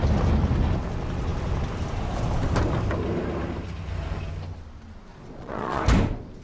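Low, steady rumble of a van's engine that dies away about four and a half seconds in. Near the end the van's sliding side door runs along its track and bangs to a stop.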